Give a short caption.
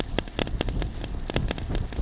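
Wind rumbling over the microphone of a camera mounted on a moving road bicycle.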